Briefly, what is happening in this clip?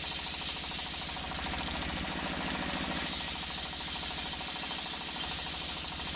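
Stationary single-cylinder diesel engine running steadily, driving a belt-driven table circular saw.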